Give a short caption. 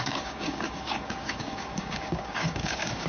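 Cardboard box flaps and packaging handled by hand: an irregular series of short scrapes, rustles and light taps as the box is opened.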